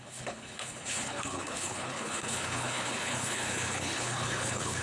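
Thick paint being peeled by hand off a motorcycle's plastic body panel, with a couple of small cracks about half a second in. A low rumble builds up from about a second in and is the loudest sound in the second half.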